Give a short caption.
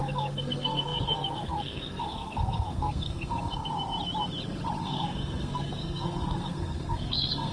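Outdoor nature ambience.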